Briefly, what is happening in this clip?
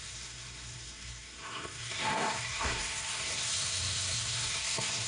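Nathan's hot dogs sizzling in a hot, seasoned cast iron skillet, frying in their own fat with no oil added.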